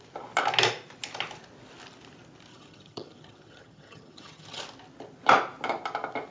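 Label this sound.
sewing machine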